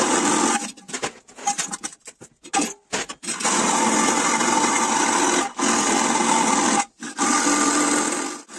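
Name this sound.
drill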